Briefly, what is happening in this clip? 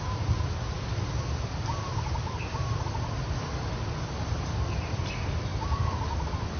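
Birds calling.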